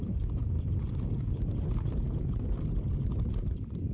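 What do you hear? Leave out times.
Mountain bike riding down a dry dirt singletrack: heavy wind rumble on the action camera's microphone over the tyres rolling on dirt and leaves, with short clicks and rattles from the bike over the rough ground.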